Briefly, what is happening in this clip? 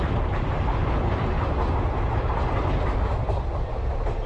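Passenger train running at speed, heard from on board as it crosses a river bridge: a loud, steady rumble of wheels on the rails with faint clatter.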